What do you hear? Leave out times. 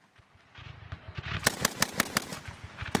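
Rapid gunfire on a firing range.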